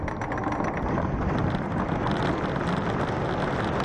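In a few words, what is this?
motor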